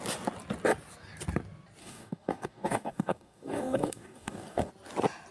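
Packing tape on a cardboard shipping box being cut open with a blade, with irregular clicks, scrapes and rustles of the tape and cardboard being handled.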